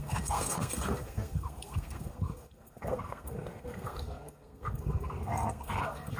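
A pit bull and another dog play-fighting, making short vocal noises, barks and whines, as they wrestle mouth to mouth.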